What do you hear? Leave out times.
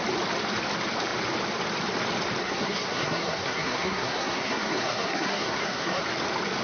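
Meltwater mountain stream running and splashing over rocks beneath ice and icicles, a steady rush of water.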